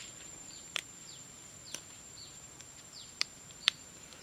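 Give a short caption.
Steady high-pitched insect drone with short falling chirps and a few sharp ticks.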